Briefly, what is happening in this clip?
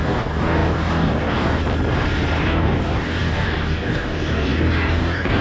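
Quad ATV engine running steadily under way.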